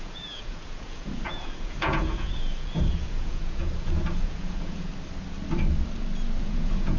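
Handling knocks and rubbing in a small fishing boat: one sharp knock about two seconds in and lighter ones later, over a low steady rumble that starts at the same moment, with a few short high chirps early on.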